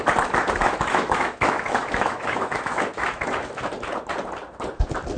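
Audience applauding in a small room: a dense run of hand claps that thins out and stops near the end.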